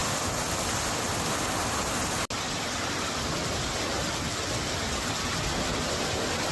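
Loud, steady rushing noise with no clear pitch, broken by a sudden brief dropout about two and a half seconds in.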